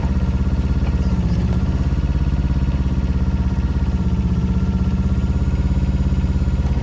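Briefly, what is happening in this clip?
Engine of a 2004 Daewoo Solar 010 mini excavator, a small 7.5 hp Yanmar, running steadily. Its pitch sags slightly now and then as the boom and tracks are worked, with a few light clicks.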